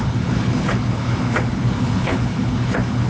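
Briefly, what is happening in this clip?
Kitchen knife slicing a peeled white root vegetable into sticks on a plastic cutting board.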